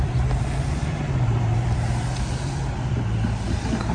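A steady, low engine drone, its pitch dipping slightly about a second in.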